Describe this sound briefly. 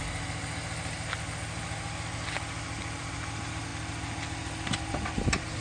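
2018 Ram Tradesman's 5.7-litre Hemi V8 idling steadily, running smoothly with no odd noises.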